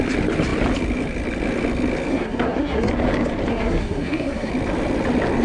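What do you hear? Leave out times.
A mountain bike ridden on a singletrack trail: steady wind noise on the microphone and tyre rumble over the trail, with scattered clicks and rattles from the bike.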